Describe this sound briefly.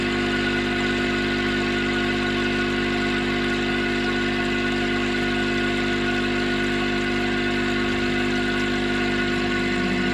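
Steady mechanical hum of a small motor, even and unbroken.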